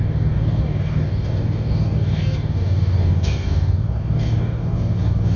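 A steady low engine hum, an unseen motor running at a constant speed, with a few short faint ticks over it.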